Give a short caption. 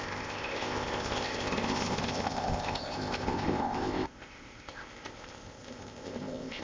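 Small narrow-gauge rail motor car's engine running as it moves close by along the track.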